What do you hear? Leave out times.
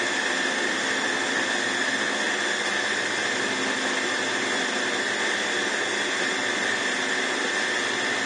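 Turn Pro drill press running.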